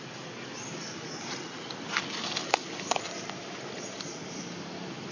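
Dry leaves and twigs crackling and rustling as a baby monkey handles a twig and moves on the leaf litter, with a cluster of sharp snaps about two to three seconds in, over a steady outdoor hiss.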